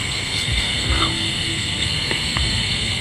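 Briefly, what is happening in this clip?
Steady chorus of night insects, several high-pitched trills sounding at once, with scattered soft crackles of footsteps on dry leaf litter.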